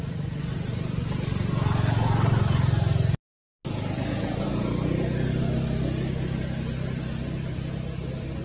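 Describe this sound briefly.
Road traffic.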